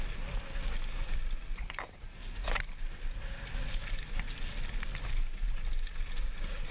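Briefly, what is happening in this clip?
Mountain bike riding down a trail, heard from a camera on the bike or rider: a steady wind rumble on the microphone and tyre noise, with clicks and rattles from the bike over bumps.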